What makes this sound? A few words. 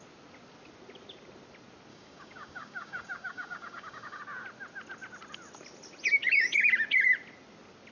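peppershrike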